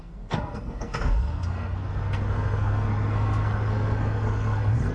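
1976 Chevy C50 truck's 350 small-block V8 started with the key: a brief crank about half a second in, the engine catching within about a second, then idling steadily, heard from inside the cab. It fires right up and runs smooth.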